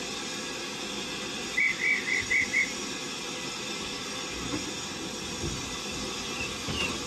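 Class 5 steam locomotive giving off a steady hiss of steam, with no regular exhaust beats. About one and a half seconds in, a quick run of five short high chirps is the loudest sound, and softer, falling chirps follow near the end.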